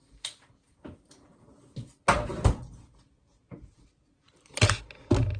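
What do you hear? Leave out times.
Kitchen handling noise: a sharp knock.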